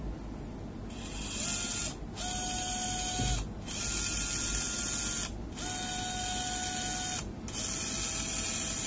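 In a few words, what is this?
gear motor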